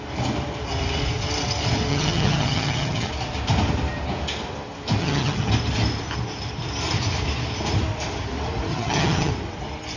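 Peterbilt 520 McNeilus ZR automated side-loader garbage truck working a little way down the street: its diesel engine runs with a low rumble that rises and falls as the hydraulics cycle, with a few sharp clanks about three and a half to four and a half seconds in.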